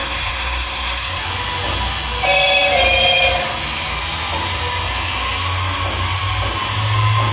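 Tattoo machine running with a steady electric hum as it works the skin. About two and a half seconds in, a brief ringing tone sounds for about a second, louder than the machine.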